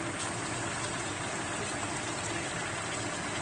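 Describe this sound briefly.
Tuna steaks frying in olive oil and the liquid they have released, a steady sizzle as the uncovered pan cooks the juices off.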